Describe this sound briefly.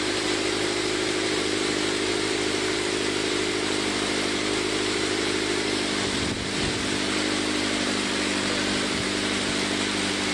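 Toyota 86's FA20 flat-four engine starting through a Zeta Performance cat-back exhaust.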